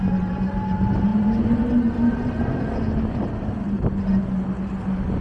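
City road traffic with a steady low engine hum that wavers slightly in pitch, and a single sharp click a little after three and a half seconds in.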